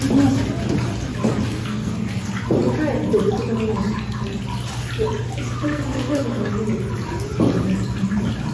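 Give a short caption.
Indistinct voices of people talking nearby, over a steady low hum.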